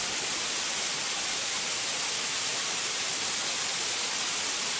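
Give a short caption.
Iguazú Falls heard close up: a steady, loud rush of heavy falling water, more hiss than rumble.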